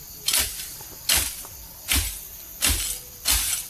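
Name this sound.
impacts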